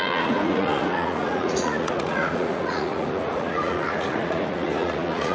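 Stadium ambience: scattered shouts and chatter from spectators and players over a steady murmur.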